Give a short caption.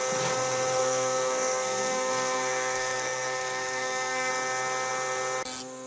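Nisino thickness planer running with a steady, pitched hum.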